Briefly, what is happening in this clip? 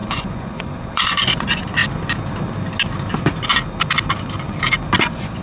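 Hard plastic being handled: small model-kit parts and a clear plastic display case clicking, tapping and scraping against each other, in an uneven run of sharp clicks.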